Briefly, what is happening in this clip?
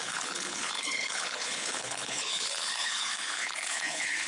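Hot water trickling in a thin stream onto coffee grounds in a paper filter dripper, a steady splashy pour for a hand-drip coffee.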